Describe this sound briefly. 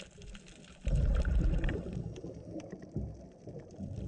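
Underwater sound of a scuba diver breathing through a regulator.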